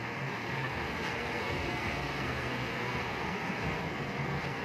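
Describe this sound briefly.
Toyota Land Cruiser's 4.0-litre V6 petrol engine idling steadily with the bonnet open.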